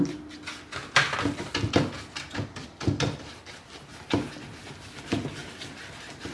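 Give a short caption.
Wide flat paintbrush scrubbing blue paint onto a stretched canvas: short brush strokes in quick, irregular succession.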